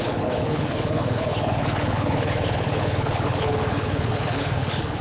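Low rumble of a motor vehicle engine running close by, swelling in the middle and easing toward the end, with a few short, very high squeaks near the start and again near the end.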